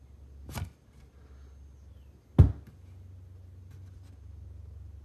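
Handling noise on the phone filming: a short rub about half a second in, then a sharp, loud knock about two and a half seconds in, over a low steady hum.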